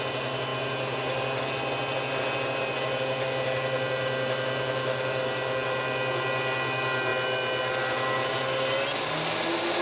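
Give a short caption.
DeWalt DW735 thickness planer with a helical carbide cutterhead running steadily and planing a board.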